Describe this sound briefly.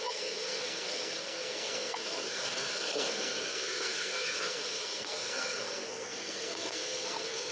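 Steady, high-pitched drone of forest insects over an even hiss, with a few faint short chirps and clicks.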